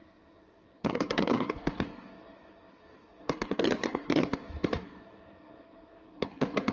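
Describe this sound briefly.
Aerial firework shells bursting in the sky.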